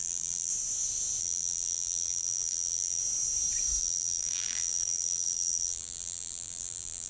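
Cicadas buzzing in a steady, high-pitched chorus; the loudest, most even tone in it cuts off about two-thirds of the way through.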